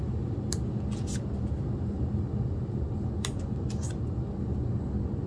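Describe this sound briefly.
Pages of a small paper booklet being turned by hand, with scattered crisp paper clicks and rustles over a steady low background hum.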